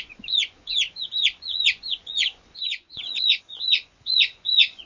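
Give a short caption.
Baby domestic chicks peeping.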